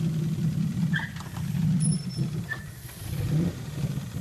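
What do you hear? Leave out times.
Jaguar engine swapped into a Ford Transit van, running uncovered with the bonnet off, its revs rising and falling as the van pulls away under way.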